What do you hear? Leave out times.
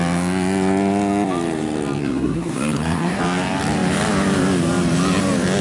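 Dirt bike engines revving hard as motocross bikes race around a dirt track. The pitch climbs and drops several times as the bikes accelerate, back off and pass.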